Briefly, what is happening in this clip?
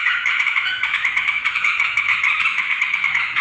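Yellow-vented bulbul (trucukan) giving a noisy, rapid, unbroken chatter, with a few brief breaks. This is a lure call used to provoke other bulbuls into answering.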